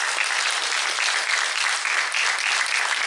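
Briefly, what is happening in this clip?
Audience applauding steadily: dense, continuous clapping from a hall full of people.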